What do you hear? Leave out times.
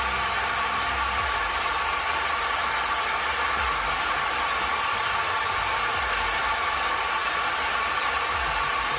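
Electric pipe threading machine running steadily, its die head cutting a thread on a metal pipe as chips come off, with a steady motor hum and low rumble.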